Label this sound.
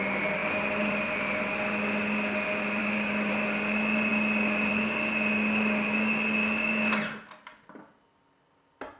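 food processor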